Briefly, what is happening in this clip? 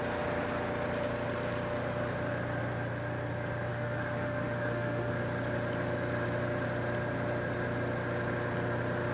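Engine-driven water pump running at a steady speed, drawing water from the well: a constant, even engine hum with no change in pitch.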